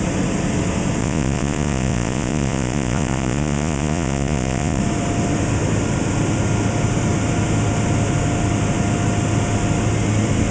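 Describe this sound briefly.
Light aircraft's piston engine and propeller droning steadily, heard inside the cockpit.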